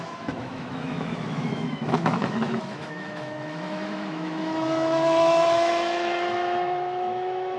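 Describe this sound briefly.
De Tomaso P72 supercar accelerating hard, its engine note climbing in pitch through the gears.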